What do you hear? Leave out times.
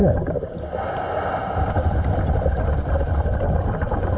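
Scuba diver breathing through a regulator underwater.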